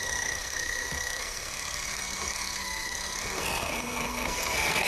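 Scale RC rock crawlers running up a slope, their electric motors and gearboxes giving a steady whine. About three and a half seconds in, a louder rustling scrabble builds up as a truck pushes through the brush close by.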